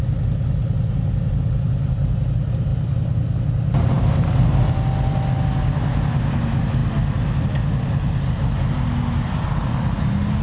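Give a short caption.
Several car engines running as the cars drive off one after another, with a steady low rumble throughout.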